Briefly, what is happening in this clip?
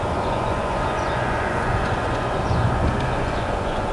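Steady outdoor street ambience: vehicle traffic and running engines, with faint indistinct voices and a few small chirps.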